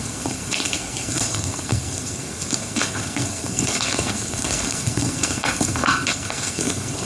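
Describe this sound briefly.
Gym chalk crumbling and crunching between fingers over loose chalk powder.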